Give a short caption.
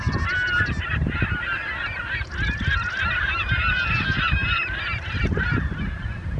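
A flock of birds calling, many overlapping calls in two long bouts with a thinner lull between them, over a steady low rumble.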